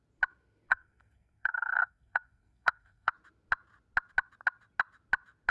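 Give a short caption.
Turkey pot call of walnut with glass and slate faces, played with a wooden striker, imitating a hen. It gives a run of yelps.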